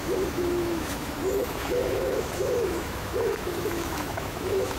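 A pigeon cooing over and over in short, low, repeated phrases, faint.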